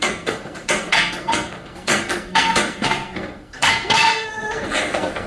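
Repeated metallic clanks and rattles, several a second, some ringing briefly: the homemade go-kart's steel frame and controls being worked by the driver sitting in it, with the engine off.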